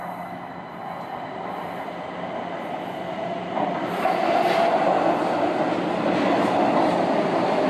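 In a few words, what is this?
metro train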